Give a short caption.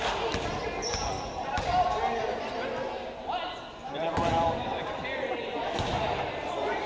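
Basketball game sounds in a gym: players and spectators calling out, with a basketball bouncing on the hardwood floor a few times.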